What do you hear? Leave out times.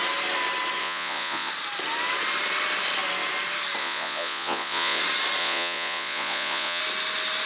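Compound miter saw running with a steady high whine as its blade is pulled down through blocks of wood, the pitch sagging and recovering as each cut loads the motor.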